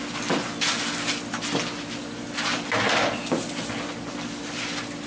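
An 18-inch paint roller on an extension pole being rolled forward and back through wet polyurethane floor coating, with a few short knocks and clicks from the roller and pole, the loudest about two and a half seconds in, over a steady low hum.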